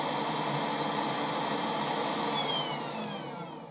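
Small electric blower fan running with a steady airy hiss, then spinning down and stopping near the end, its faint whine falling in pitch as it slows.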